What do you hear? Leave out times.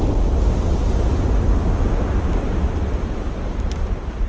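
Wind buffeting the microphone over the steady wash of ocean surf breaking on the beach.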